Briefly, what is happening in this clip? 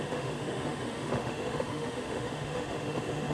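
Front-loading washing machine running mid-wash: a steady motor hum as the drum turns the laundry through heavy suds, with a couple of faint clicks.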